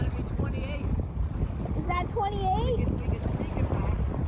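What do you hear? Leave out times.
Wind buffeting the microphone in a steady low rumble.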